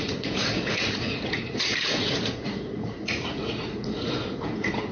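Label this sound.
sauce cup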